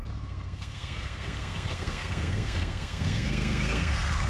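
Honda Africa Twin CRF1100L's parallel-twin engine pulling a motorcycle through a shallow ford, with water splashing under the tyres. The engine grows louder in the second half as the bike comes closer.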